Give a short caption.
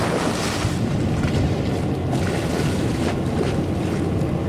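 Wind buffeting the microphone over a steady low drone from a passing general cargo ship and the wash of river water.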